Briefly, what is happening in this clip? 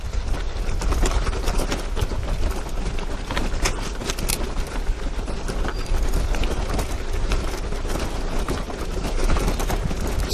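Bicycle rattling and clattering as it rides fast over a rocky, gravelly dirt trail, with tyres crunching on stones and irregular knocks from the bike. Wind rumbles steadily on the microphone.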